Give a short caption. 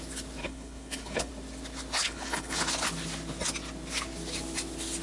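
Photocards being handled and slid into plastic binder sleeves: soft, irregular rustles and light clicks of card against plastic.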